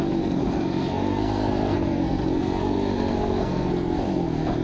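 Kawasaki dirt bike's engine running while the bike is ridden along a dirt track, its pitch wavering a little with the throttle.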